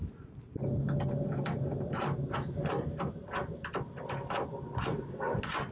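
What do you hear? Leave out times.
Bolt-tightening work on a truck's receiver hitch: a string of short metallic clicks and knocks.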